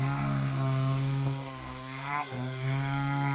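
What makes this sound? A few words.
chainsaw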